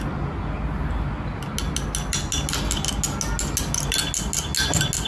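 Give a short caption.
Metal spoon beating egg yolk and milk in a small glass bowl.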